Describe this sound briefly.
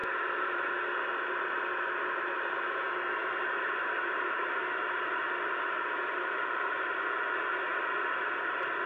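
CB radio receiver hissing with steady, loud static from its speaker, no voices coming through.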